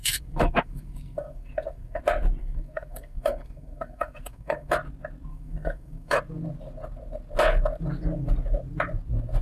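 Irregular clicks, taps and light knocks from hands and a small tool working stiff red control wires into the terminals of a metal push-button control box, the wires brushing and knocking against the box.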